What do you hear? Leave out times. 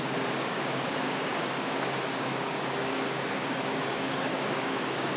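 Washington Metro Red Line subway train pulling into an underground station and slowing alongside the platform: a steady, loud noise of wheels on rail and traction motors with a faint high whine over it, heard in a vaulted concrete station.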